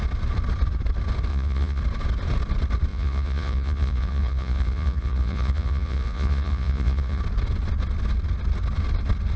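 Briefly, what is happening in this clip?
Wind rushing over a helmet-mounted camera on a motorcycle riding at highway speed: a steady low rumble with the bike's running drone under it and a thin, level whine held high above.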